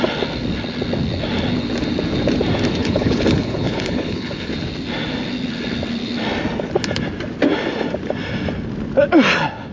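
Mountain bike being ridden on a dirt trail: steady tyre and drivetrain noise, turning to sharp clattering knocks from about six seconds in, with a brief gliding squeal about nine seconds in.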